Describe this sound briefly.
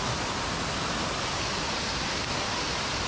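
Steady rush of a waterfall, an even, unbroken roar of falling water.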